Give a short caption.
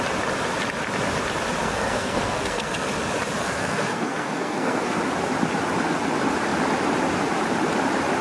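Steady rushing of a stream flowing over rocks, changing slightly in tone a few times.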